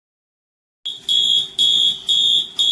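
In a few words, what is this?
smoke alarm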